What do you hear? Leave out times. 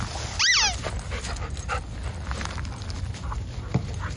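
A golden retriever gives one short, high whine that falls in pitch.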